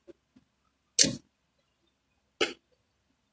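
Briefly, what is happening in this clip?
Mouth and drinking sounds from sipping a soft drink through a straw from a glass bottle.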